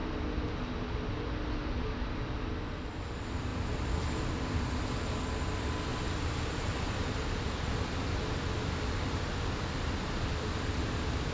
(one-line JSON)
{"title": "ratingen west - tennishalle", "description": "lüfung und schallresonanzen ein einer aufblasbaren tennishalle\nsoundmap nrw:\nsocial ambiences/ listen to the people - in & outdoor nearfield recordings", "latitude": "51.29", "longitude": "6.81", "altitude": "41", "timezone": "GMT+1"}